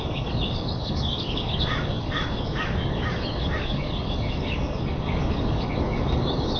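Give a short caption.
Dawn chorus: many birds calling at once over a steady low background noise.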